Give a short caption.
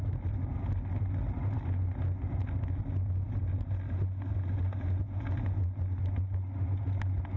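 Bicycle riding along an asphalt path, heard through a seat-post-mounted GoPro Hero 2 housing: a loud, steady low rumble of tyre and road vibration carried up the frame, with a few faint clicks.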